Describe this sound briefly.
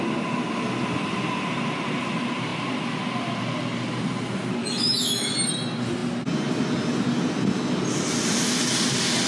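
Sydney Trains Waratah electric multiple units pulling away from the platform.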